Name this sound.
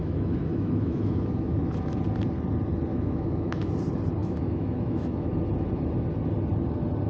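hum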